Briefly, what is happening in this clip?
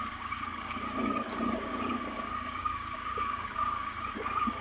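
Dual-sport motorcycle running steadily at low speed, heard as a faint, even drone.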